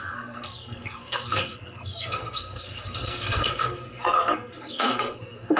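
Water running and splashing in a stainless-steel kitchen sink, with a few light knocks of dishes against the basin, then two louder splashes near the end.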